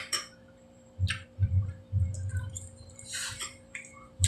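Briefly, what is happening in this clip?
Close-up eating sounds of spicy chicken noodle soup: chewing in short runs, slurps of broth from a spoon, and a few sharp clicks of a metal spoon on the bowl.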